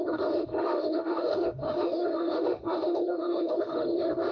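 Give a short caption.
Steady, rough machine drone, with frequent irregular light knocks and slaps as large corrugated board sheets are flipped and laid down on a pasting table.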